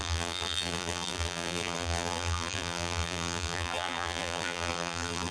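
Stream running steadily, with a few short scrapes of a large knife on the crisp, charred skin of a spit-roasted whole chicken; the sharpest comes about a second in, and more follow around four seconds in.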